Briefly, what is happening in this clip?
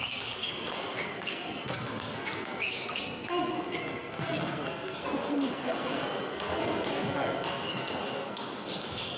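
Table tennis play: the celluloid-type plastic ball clicking sharply on bats and table in repeated rallies, over a steady murmur of voices in a large hall.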